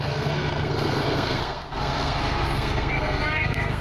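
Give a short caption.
Steady low engine drone from a low-flying military helicopter and ground vehicles, with people talking over it throughout.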